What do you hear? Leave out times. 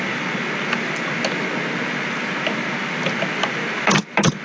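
Computer keyboard keystrokes: a few separate key presses over a steady background hiss.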